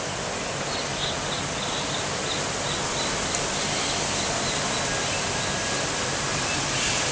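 Steady outdoor background hiss of wind and leaves. From about half a second in until midway there is a faint run of short, high chirps, about three a second.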